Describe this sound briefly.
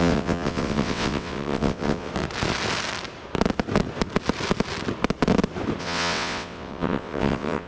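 Fireworks display.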